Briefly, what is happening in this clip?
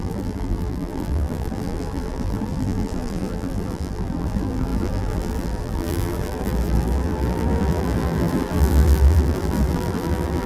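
NSU Kettenkrad HK101 half-track under way off road: its Opel four-cylinder petrol engine and tracked running gear give a steady low rumble with a faint whine.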